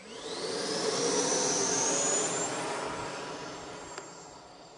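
Electric ducted fan of an FMS Viper V2 70 mm EDF jet spooling up for takeoff: a whine that rises in pitch over about two and a half seconds as the throttle comes up, then the jet's rush fading away over the last couple of seconds.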